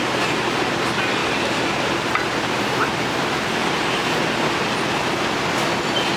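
Steady city street noise: a dense wash of traffic with a low steady hum underneath.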